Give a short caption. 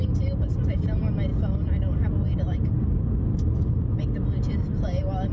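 Steady low road and engine rumble inside a moving car's cabin, with a woman's voice talking faintly over it.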